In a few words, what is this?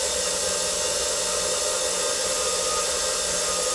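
power tool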